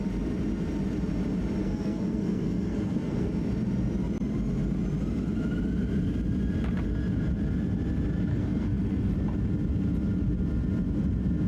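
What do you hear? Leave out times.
Boeing 737-800's CFM56 jet engines heard from inside the cabin, spooling up to takeoff thrust.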